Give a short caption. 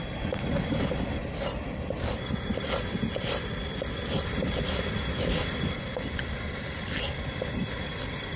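Chef's knife chopping chili peppers and green onions on a wooden cutting board.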